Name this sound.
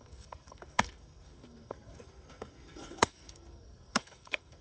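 knife chopping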